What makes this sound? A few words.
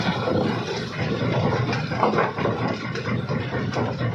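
rocks falling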